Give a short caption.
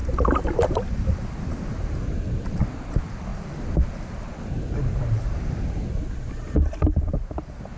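Muffled underwater sound heard through a GoPro's waterproof housing as a swimmer moves through a submerged rock tunnel.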